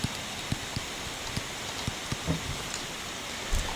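Stylus tapping on a tablet screen while handwriting: a scattered handful of light clicks over a steady hiss, with a low thump near the end.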